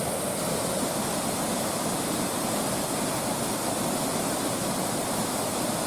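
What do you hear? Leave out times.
Small waterfall spilling over a low rock ledge into a foaming pool, heard up close as a steady, unbroken rush of falling and splashing water.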